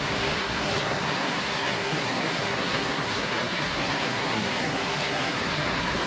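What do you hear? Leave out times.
Steady rush of a small waterfall splashing down a grassy, rocky bank into a shallow pool.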